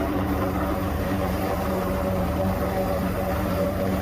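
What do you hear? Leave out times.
Search-and-rescue helicopter hovering close by: a steady turbine hum with a fast, even beat of the main rotor blades, unchanging throughout.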